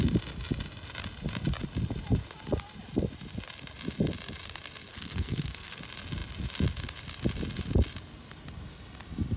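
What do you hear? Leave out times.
Handheld spray fireworks burning with a loud, steady hiss and scattered sharp crackles and pops.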